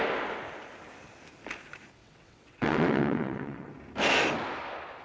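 Film-soundtrack gunshots: three loud shots, at the start, about two and a half seconds in and again a second and a half later, each trailing off in a long echo, with a faint crack in between.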